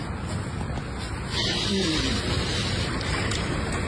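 Overheated electric bike battery venting: a steady hiss over a low rumble, growing louder and brighter about one and a half seconds in.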